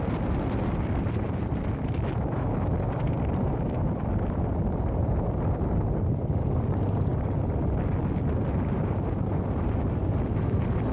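Motorcycle running at a steady road speed, with wind rushing over the microphone.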